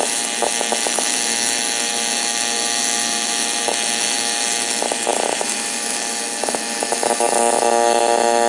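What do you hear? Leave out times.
AC TIG welding arc buzzing steadily on old cast aluminum.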